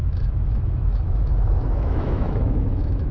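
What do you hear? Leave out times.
Car driving on the road: a steady low rumble of engine and road noise.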